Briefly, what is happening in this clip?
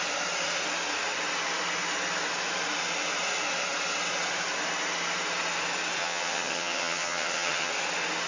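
A 500-degree heat gun blowing steadily, with an even rush of air and a low motor hum, heating a prefabricated foot orthotic until it is soft enough to mold.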